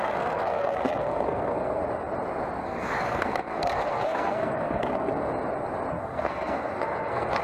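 Ice hockey play: skate blades scraping on the ice over a steady rink hum, with a few sharp clacks of sticks and puck.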